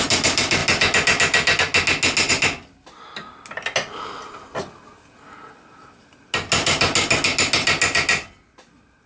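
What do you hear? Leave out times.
Small metal hammer tapping the flange of a copper boiler end held in a steel bench vise, in three runs of quick, even, ringing taps.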